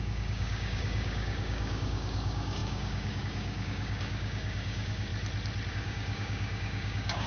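A truck engine idling steadily, with an even low throb.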